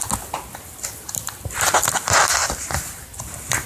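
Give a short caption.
Purple glitter slime being squeezed and stretched between fingers, giving irregular squishy clicks and crackles.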